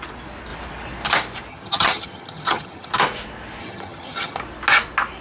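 Kitchen knife cutting shallot and ginger on a plastic cutting board: about six separate knocks of the blade on the board, unevenly spaced.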